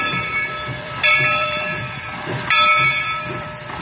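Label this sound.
steam whistle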